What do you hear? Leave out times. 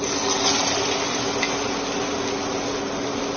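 Corn tikkis sizzling as they are slipped into hot oil in a kadhai.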